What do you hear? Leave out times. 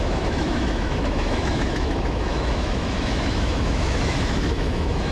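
Freight cars of a long CSX freight train rolling past at about 42 mph: a steady, loud rumble of steel wheels on the rails.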